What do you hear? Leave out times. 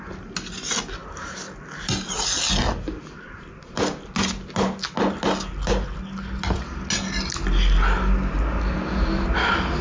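Metal spoon clinking and scraping on a stainless steel plate while scooping up leftover noodles.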